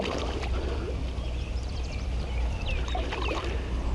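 A large carp splashing into shallow water as it is released and swims off, with a burst of splashing right at the start, then softer water movement.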